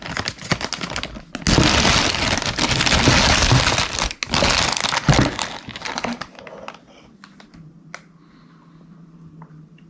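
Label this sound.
plastic bag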